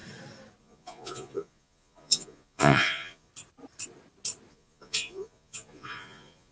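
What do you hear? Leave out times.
Scattered sharp clicks and taps.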